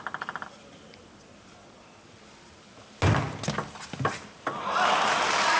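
A table tennis ball ticking in a quick run of small bounces at the start. Then, about two and a half seconds in, a short rally of sharp ball strikes on bat and table, about five hits. Crowd applause and cheering rise near the end as the point is won.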